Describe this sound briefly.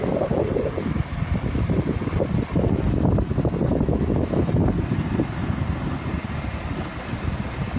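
Wind buffeting the microphone on a moving golf cart.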